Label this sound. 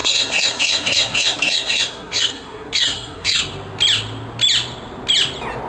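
parakeet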